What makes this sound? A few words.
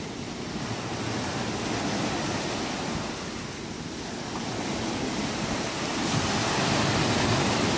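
ocean waves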